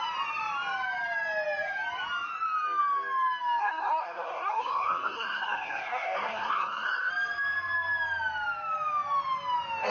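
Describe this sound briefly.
Several fire truck sirens wailing at once, their rising and falling cycles overlapping out of step as the trucks pass.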